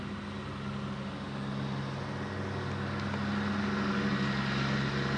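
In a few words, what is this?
lawn mower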